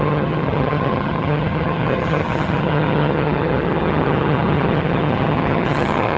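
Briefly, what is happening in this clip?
Boeing 747-8's four GEnx turbofan engines on final approach, a steady jet rumble with whining tones that slide in pitch.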